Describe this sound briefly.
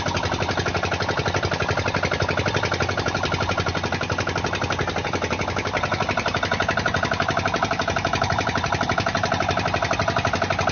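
Small gasoline engine driving a hookah-diving air compressor, running steadily at constant speed with a rapid, even chatter that feeds air down the hose to a diver.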